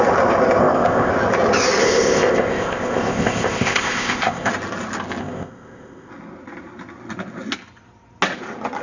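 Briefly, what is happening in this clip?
Skateboard wheels rolling on smooth concrete, a loud steady rolling noise.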